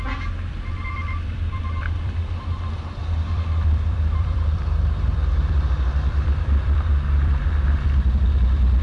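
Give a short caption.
Hino dump truck's diesel engine approaching.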